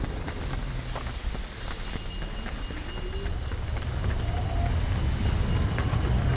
Binaural recording of a tram ride towards Nieuw Sloten.
Recorded with Soundman OKM on Sony PCM D100
Noord-Holland, Nederland, 14 September 2017, ~18:00